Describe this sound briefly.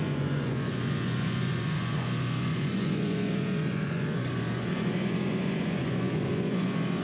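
2022 Ducati Streetfighter V2 motorcycle's 955 cc twin-cylinder engine, on its stock exhaust, running hard at speed, its pitch rising and falling with the throttle.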